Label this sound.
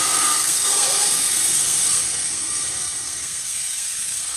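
spray gun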